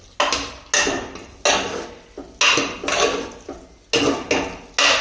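Metal ladle knocking and scraping against the inside of a metal pressure cooker as dal and bathua greens are stirred together. There are about eight sharp knocks at uneven intervals.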